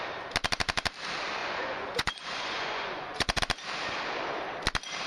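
Submachine gun firing short full-auto bursts: a rapid burst of about six or seven rounds about half a second in, a single shot near the middle, a burst of about five rounds a little later and one more shot near the end. A steady rushing noise fills the gaps between bursts.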